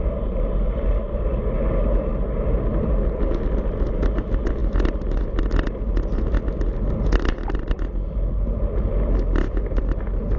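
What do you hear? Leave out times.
Wind rumbling steadily on a handlebar-mounted camera's microphone while riding a road bicycle at speed, mixed with road noise, with scattered sharp clicks and rattles.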